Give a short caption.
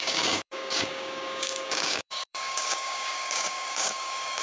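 Electric angle grinder grinding a sheet-metal propeller blade, running steadily with a few brief breaks.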